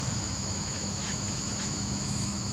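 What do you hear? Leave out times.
Insect chorus from the surrounding forest: a steady high-pitched drone at two pitches.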